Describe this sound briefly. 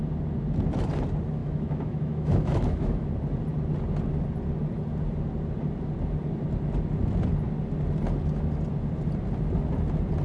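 A 4x4 vehicle driving, its engine running steadily under load.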